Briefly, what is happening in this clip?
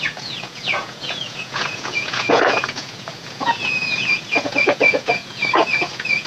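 Free-range village chickens clucking, with scattered short high peeps.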